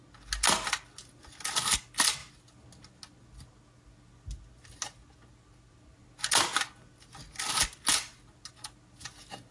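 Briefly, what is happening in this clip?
Kiev 15 TEE SLR camera being worked over and over.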